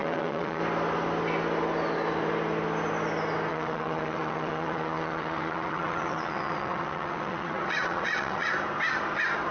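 A crow cawing five times in quick succession about eight seconds in, harsh and loud, over a steady low hum.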